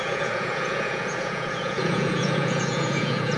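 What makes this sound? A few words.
model train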